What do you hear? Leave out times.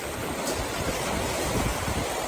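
Small lake waves washing and breaking on a rocky shore, with gusty wind rumbling on the microphone.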